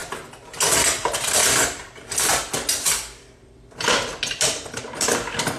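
Metal kitchen utensils clattering and rattling as a drawer of them is rummaged through, in three bursts of about a second each.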